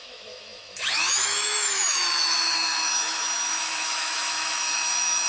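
Dremel 3000 rotary tool switched on about half a second in: its motor spins up to a high whine, peaks, then settles at a steady speed. It starts winding down just before the end as it is switched off.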